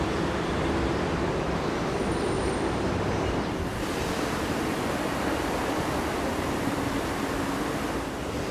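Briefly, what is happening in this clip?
Steady ambient noise of road traffic and a station building's surroundings, with no clear single event; its character changes several times between shots.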